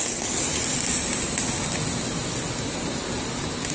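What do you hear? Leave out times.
Water poured over a hot, freshly torch-soldered copper lug on a jumper cable, sizzling with a high hiss and crackles as the metal is quenched.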